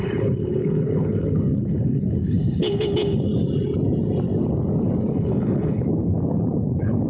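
Steady road and wind rumble from riding through city traffic. A vehicle horn sounds for about two seconds at the start and again briefly about two and a half seconds in.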